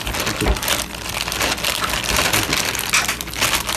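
Plastic freezer bag crinkling in a dense run of short crackles as a hand mixes lamb pieces and marinade inside it.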